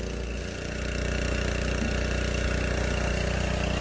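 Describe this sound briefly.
Small petrol engine of a portable pressure washer running steadily while its jet sprays water.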